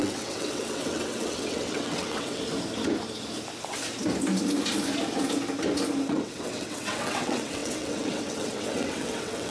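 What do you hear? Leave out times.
Water running steadily from a faucet into a concrete sink. Several sharp knocks from handling plastic containers and lab ware at the counter are heard over it.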